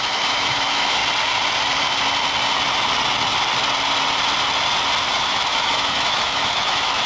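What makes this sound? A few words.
chainsaw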